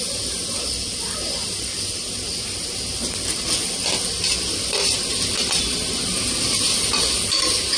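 Chopped capsicum sizzling in hot oil and spices in an aluminium pressure cooker pot as it is stirred with a steel ladle. From about three seconds in there is a run of sharp clicks and scrapes of the ladle against the pot over the steady sizzle.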